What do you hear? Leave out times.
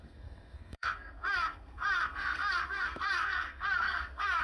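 A crow cawing over and over.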